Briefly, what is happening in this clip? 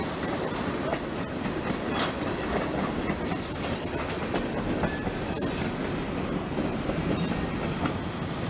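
Freight train of empty tank cars and covered hoppers rolling past: steel wheels clattering over the rail joints with scattered knocks and thin, high wheel squeals.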